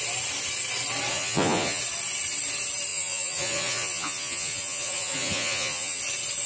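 Steady machinery hiss with a faint steady hum in a sheet-metal workshop, with a short scraping noise about one and a half seconds in and a few light ticks.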